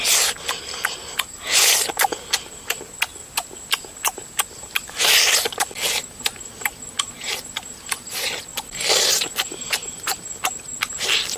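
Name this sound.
sizzling, chewing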